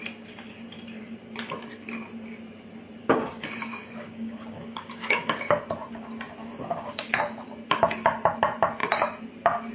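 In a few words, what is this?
mortar and pestle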